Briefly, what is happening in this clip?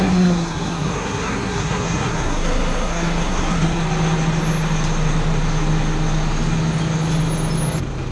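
Tow vehicle's engine running at low speed, pulling the boat trailer out of the garage.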